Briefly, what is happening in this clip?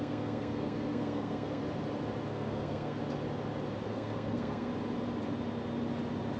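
City transit bus running, heard from inside the passenger cabin while riding: a steady engine and road drone, with a few hum tones that come and go slowly.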